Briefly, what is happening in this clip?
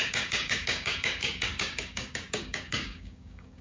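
Damp black powder being rubbed by hand through a wooden-framed granulating screen, a scratchy rubbing of grains on mesh.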